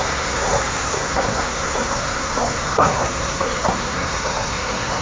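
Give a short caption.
Steady hiss of compressed air venting from the semi-trailer's air suspension as its height-control valve lowers the trailer.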